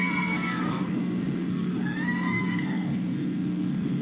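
Two shrill, high-pitched whoops from an audience member cheering a graduate: a long held one that trails off about a second in, then a shorter one that rises and falls about two seconds in.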